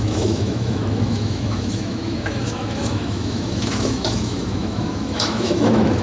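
Wooden spoon scooping soft carrot halwa out of a non-stick pan onto a glass plate, with faint scraping and a couple of sharp taps of the spoon, the loudest a little before the end, over a steady background hiss and hum.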